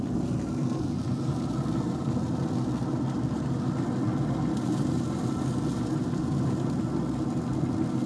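Traeger pellet grill's fan running with a steady, even hum.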